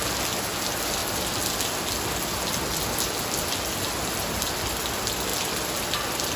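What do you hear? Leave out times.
Heavy rain falling steadily onto a wet tiled patio, a constant hiss with the dense patter and splash of drops on the tiles.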